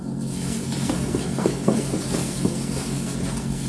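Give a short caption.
Hands in plastic gloves mixing and squeezing chicken pieces with onion and spices in an enamel pot.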